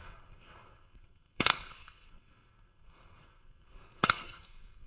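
Two sharp gunshots about two and a half seconds apart, each with a short echoing tail: carbine fire from elsewhere on the shooting range.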